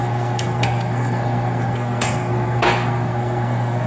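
Small glass spice jar handled and set down: a few light clicks, then a sharper knock nearly three seconds in, over a steady hum.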